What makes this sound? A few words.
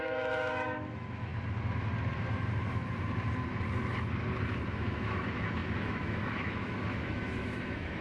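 freight train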